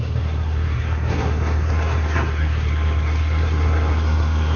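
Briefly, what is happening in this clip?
An engine running steadily.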